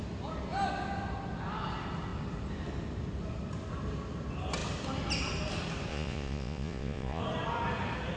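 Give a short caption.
Badminton racket strikes on a shuttlecock during a rally.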